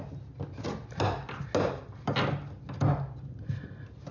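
Metal shower drain grate being pressed and tapped into the drain body of a shower base: about five sharp knocks and clicks over three seconds, then quieter handling near the end.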